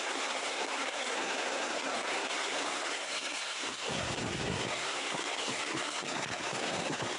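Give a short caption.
Heavy rain falling steadily, a dense patter of drops hitting surfaces.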